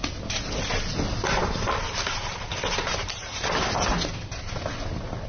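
Magazine pages being turned and handled: a handful of soft paper rustles and light snaps, spread unevenly through the moment.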